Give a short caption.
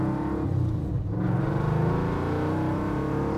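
Supercharged 521-cubic-inch Ford 460-based big-block V8 with an 8-71 blower and two Demon carburetors, heard from inside the cabin, accelerating hard.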